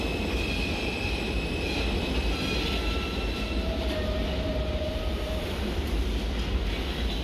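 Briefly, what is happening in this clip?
Alstom-built R160A subway train pulling into an underground station.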